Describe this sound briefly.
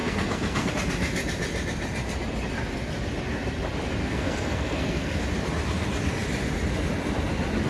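Double-stack intermodal freight train of container-laden well cars rolling past close by: a steady rumble of steel wheels on rail, with occasional sharp clacks as wheels cross rail joints.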